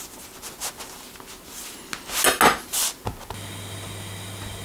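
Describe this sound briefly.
Knife sawing through a round of Irish soda bread on a wooden board, soft scratchy strokes.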